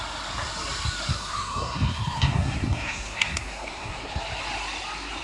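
Distant emergency-vehicle siren, one long tone sliding slowly down in pitch, over a steady noisy background with low irregular rumbles. A few sharp clicks come around the middle.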